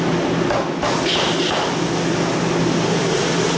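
Cleaver chopping duck on a thick wooden chopping block: a quick run of about four sharp chops in the first half, over a steady low hum.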